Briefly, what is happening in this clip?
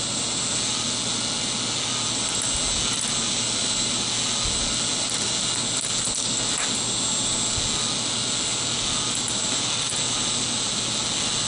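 A K'NEX ball machine running: a steady high motor whine under irregular clicks and clatters of plastic balls knocking along the track and through the mechanism.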